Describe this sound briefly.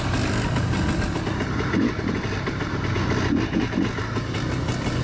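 Dirt bike engine running under way on a gravel road, revs rising and falling through throttle and gear changes, with a steady rough rattle of ride noise underneath.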